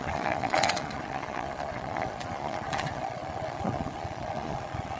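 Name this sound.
vehicle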